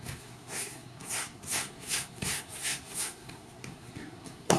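Hands pressing and rubbing a ball of risen pizza dough on a floured silicone mat to knock the air out: faint soft rubbing strokes about two a second, with one sharper pat near the end.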